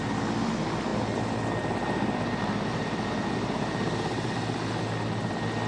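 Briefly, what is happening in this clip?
Army helicopter hovering low with its rotor and engines running steadily, its rotor downwash blowing water off the wet ground. A loud, unbroken rotor noise with a faint steady high whine.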